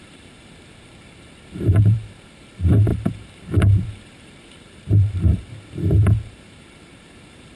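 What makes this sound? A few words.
knocks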